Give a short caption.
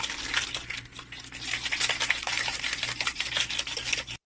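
Small lidded plastic container of water and sieved egg yolk shaken hard by hand, the liquid sloshing and the container rattling quickly.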